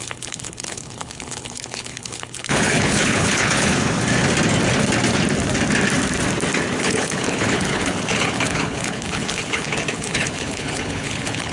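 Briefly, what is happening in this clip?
Narrow windrows of harvest chaff and straw burning in a stubble paddock.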